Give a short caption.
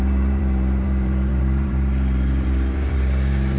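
Plate compactor running at full speed, a loud steady engine-and-vibration drone with a strong low hum. It starts abruptly at full level and holds unchanged.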